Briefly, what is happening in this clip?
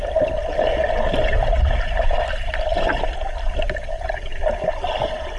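Muffled underwater sound from a GoPro in its waterproof housing moving through lake water: a steady drone with low rumbling, dotted with irregular small clicks and gurgles.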